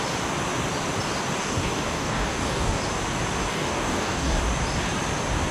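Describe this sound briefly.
Tropical rainforest ambience: a steady even hiss with faint high insect chirps scattered through it. A few dull low thumps come and go.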